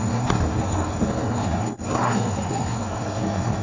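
Steady, high-pitched chorus of insects chirring over outdoor field ambience. There is one sharp click about half a second in and a brief gap in the sound about halfway through.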